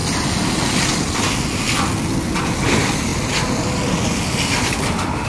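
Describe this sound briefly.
Steady rushing noise of fire hose streams spraying water, with fire apparatus running underneath.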